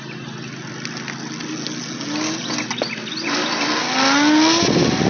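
Electric motor of a Jetson Bolt Pro e-bike running on an upgraded 72-volt controller, humming low and then whining up in pitch as it accelerates. About four and a half seconds in, loud wind rush over the microphone takes over as speed builds.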